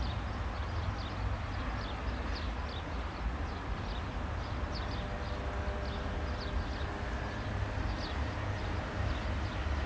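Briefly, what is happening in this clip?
Airbus A320-214's CFM56 jet engines idling as it taxis, a low steady rumble, with frequent short high chirps of small birds over it.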